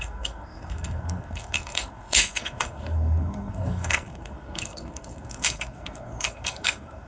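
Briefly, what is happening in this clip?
Packaging of a small boxed postcard set being cut open and handled.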